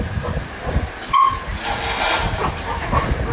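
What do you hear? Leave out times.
Macaque calls.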